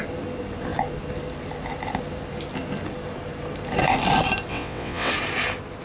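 Kitchen knife slicing down through a mousse cake with a biscuit crust, with soft scraping and crunching and light clicks of the blade on the marble board. The sharpest knock comes about three and a half seconds in.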